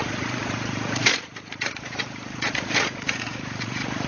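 The riffle insert of a metal sluice box being pulled free, with a sharp click about a second in and then a string of light metal clicks and knocks for about two seconds. A steady low hum runs under it, dropping out while the clicks sound and coming back near the end.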